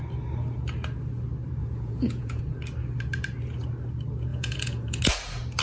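Bostitch manual staple gun firing: one loud, sharp snap about five seconds in, then a second, quieter snap half a second later. A few faint handling clicks come before.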